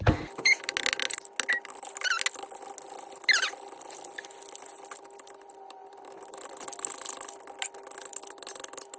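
A metal fork stirring chicken broth in the stainless steel inner pot of an Instant Pot, scraping and clicking against the bottom and sides, with a few short high squeaks. A faint steady hum runs underneath.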